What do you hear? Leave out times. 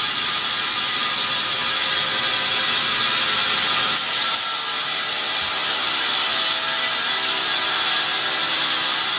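Vertical band saw cutting through a large, hard pine log as the log is fed past the blade: a steady dense hiss of the blade in the wood.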